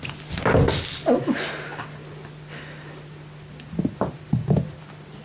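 A loud thump with a brief rustle about half a second in; then, from about three and a half seconds in, a run of short soft thuds as a kitten leaps, lands and scampers on carpet chasing a feather wand toy.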